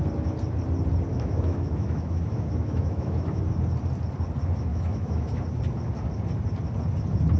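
Crickets chirping in steady pulses, with a low rumble that grows louder near the end.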